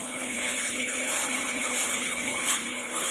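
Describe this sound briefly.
Backpack brush cutter's small engine running steadily at working speed while it cuts light grass and undergrowth, with a few sharp clicks.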